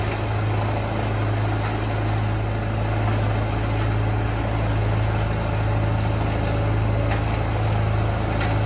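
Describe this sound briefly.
Tracked whole-tree chipper's diesel engine running steadily under load while chipping wood. It makes a loud low drone that throbs rhythmically in the later part.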